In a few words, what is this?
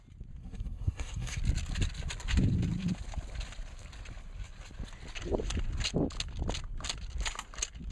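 gunshots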